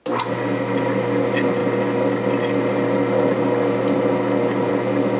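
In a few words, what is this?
drill press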